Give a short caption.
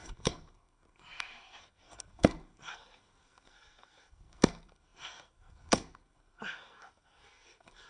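Axe chopping through birch roots in the soil.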